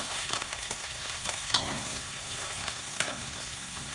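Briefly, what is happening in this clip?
Sliced vegetables (bell peppers, carrots, green onions) sizzling in hot oil in a wok while a slotted metal spatula stirs and tosses them, with a steady hiss and scattered sharp clinks of the spatula against the pan.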